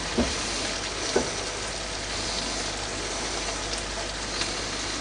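Chicken pieces and pearl barley sizzling gently in olive oil in a frying pan, with a couple of soft knocks as tongs stir the pan near the start.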